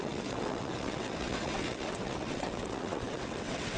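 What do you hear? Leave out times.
Steam-hauled train on the move, heard from an open window of one of its passenger coaches: the steady run of the locomotive and the coach's wheels on the rails.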